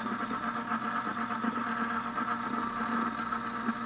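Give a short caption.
Small submersible pump in a plastic bucket running with a steady electric hum, draining the dehumidifier's collected water out through its hose.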